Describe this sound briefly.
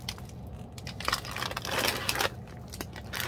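Crunchy snack chips being bitten and chewed close to the microphone, in irregular crisp bursts.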